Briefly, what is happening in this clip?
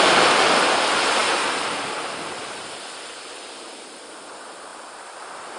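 Small waves breaking and washing up a sandy beach.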